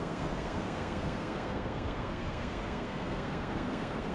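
River whitewater rushing steadily: a loud, even noise of moving water.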